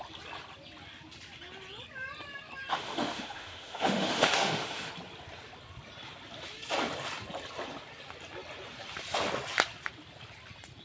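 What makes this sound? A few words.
water splashing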